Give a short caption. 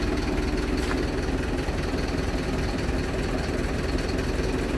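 Volvo FH 460 tractor unit's 13-litre straight-six diesel idling steadily, with a couple of faint clicks.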